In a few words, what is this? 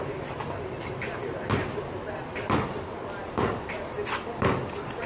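basketball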